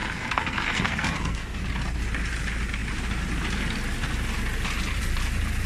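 Steady hiss and fine patter of light rain on wet street paving, over a constant low rumble.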